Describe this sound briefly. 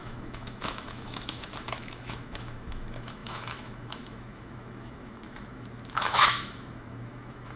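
Trading cards in plastic top-loaders and cases being handled and set down on a table: scattered clicks, taps and scrapes.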